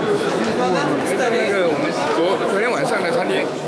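Crowd chatter: many people talking at once as they walk together through a large hall, no single voice standing out.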